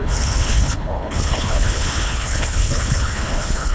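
Aerosol spray can hissing in two bursts, a short one and then a long one broken off about a second in, as spray is put on the legs.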